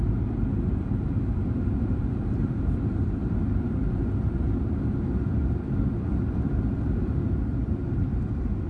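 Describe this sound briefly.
Cabin sound of a Boeing 737-900ER with CFM56-7B engines landing: a steady low rumble.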